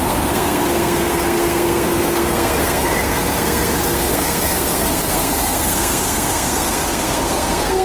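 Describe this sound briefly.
A BR Class 37 diesel locomotive's English Electric V12 engine running steadily as the locomotive passes slowly at close range.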